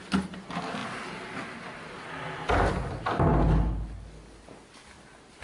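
A door being moved and shut: a rushing slide for about two seconds, then two heavy thuds less than a second apart.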